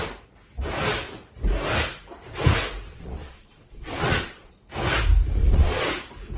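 Long-handled broom sweeping a woven rug in short repeated strokes, about one a second.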